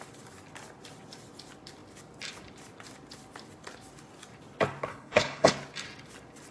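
Tarot cards being shuffled and handled by hand: a soft run of faint card flicks and ticks, with four sharper snaps or taps about four and a half to five and a half seconds in.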